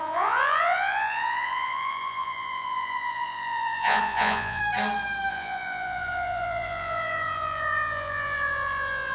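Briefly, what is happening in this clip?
Fire truck siren wailing in long glides: it rises sharply.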